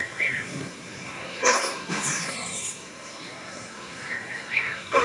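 A dog barking twice, about three and a half seconds apart, with short chirping bird calls before each bark.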